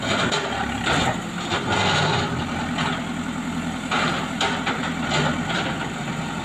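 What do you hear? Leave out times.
JCB backhoe loader's diesel engine running steadily under hydraulic load as its backhoe bucket works through concrete paving slabs, with several louder bursts of scraping and crunching from the breaking concrete.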